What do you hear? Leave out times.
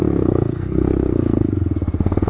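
Honda Grom's 125 cc single-cylinder four-stroke engine running as the bike is ridden off-road.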